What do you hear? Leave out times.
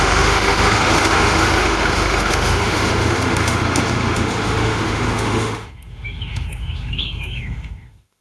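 Diesel tractor engine running steadily with a pulsing low beat.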